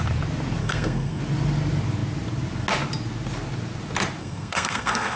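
Handling noise: a few light clicks and taps as multimeter test probes, a note pad and small plastic relays are picked up and set down on a cutting mat, the sharpest tap about two and a half seconds in.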